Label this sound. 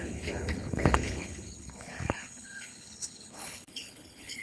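outdoor ambience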